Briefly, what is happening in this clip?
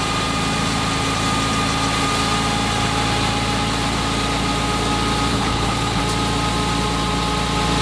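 Wheat thresher driven by a FIAT 640 tractor's drive shaft, running steadily under load as wheat is fed in.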